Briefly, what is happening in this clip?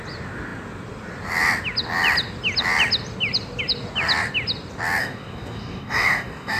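House crows cawing.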